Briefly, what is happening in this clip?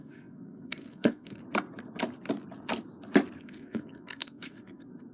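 Glitter slime being squeezed and pressed by hand, making an irregular run of sharp wet clicks and pops.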